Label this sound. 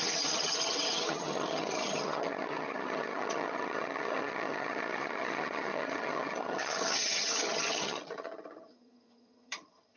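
drill press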